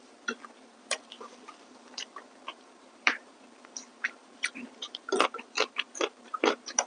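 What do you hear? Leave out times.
Close-miked eating by hand.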